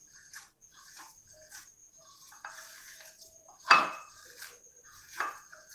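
Fresh chhena being kneaded by hand on a glass plate: soft squishing strokes repeating about twice a second, with two louder clinks against the glass plate about three and a half and five seconds in.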